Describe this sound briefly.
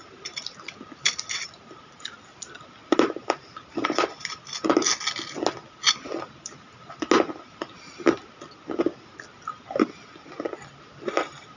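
A person biting and chewing brittle pieces of baked clay close to the microphone.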